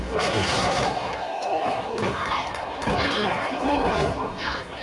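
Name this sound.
wrestling ring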